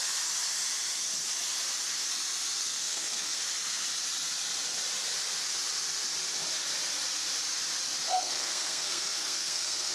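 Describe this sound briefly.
GWR 57xx Class 0-6-0 pannier tank locomotive letting off steam: a loud, steady hiss of escaping steam that goes on without a break, with no exhaust beats heard.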